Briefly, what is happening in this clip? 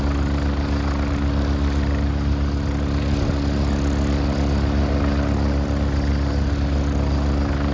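Leonardo AW109SP twin-turbine helicopter running on the pad with its main rotor turning, not yet lifting off. A steady, unchanging drone of rotor and turbine engines.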